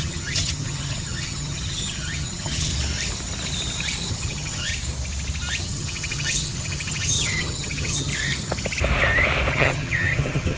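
Outdoor ambience of short, high chirping calls repeating about twice a second over a steady low rumble. About nine seconds in, a louder rustling comes in close to the microphone, with two more curved calls.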